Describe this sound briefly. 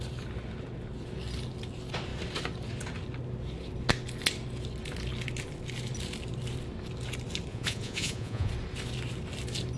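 Soft rustling and crinkling of carrot peelings and newspaper being handled, with many small irregular clicks and crackles, over a faint steady hum.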